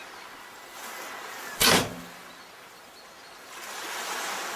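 A hunting bow being shot at a brown bear: one sharp snap of the string's release about two seconds in, with a short ringing after.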